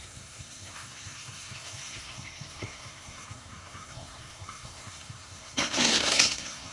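Fafda strips sizzling as they fry in hot oil: a steady hiss, with a louder surge lasting under a second about five and a half seconds in.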